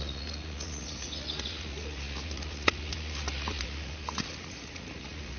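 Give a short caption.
Stone blocks knocking and clinking now and then as they are picked up and set down one by one, with birds chirping.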